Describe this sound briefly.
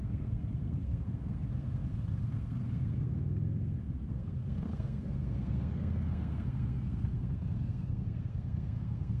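Steady low rumble of vehicle engines running, motorcycles among them, with faint voices in the background.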